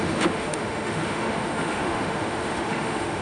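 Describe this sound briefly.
Steady rumble and hiss of a passing freight train and rain, heard from inside a car.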